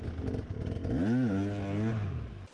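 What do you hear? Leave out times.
Enduro dirt bike engine revving up and down in repeated bursts as the bike is worked up a rocky stream bed.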